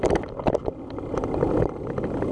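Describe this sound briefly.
Bicycle ride heard from a handlebar camera: a rough, fluctuating rush of air on the microphone, with many sharp knocks and rattles as the bike rolls over the road.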